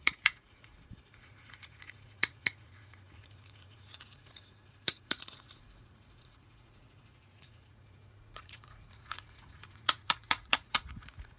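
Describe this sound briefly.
Sharp clicks and snips of toy playset pieces and packaging being handled and unboxed. They come in quick runs of four or five, with single clicks in between, over a faint steady hum.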